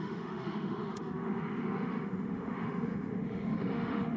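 Airbus A321 airliner's jet engines as it climbs away after takeoff: a steady, deep jet noise.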